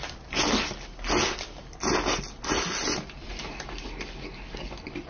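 A person biting into a burger with crisp lettuce and raw onion and chewing it. A handful of crunchy chews come in the first three seconds, then softer chewing.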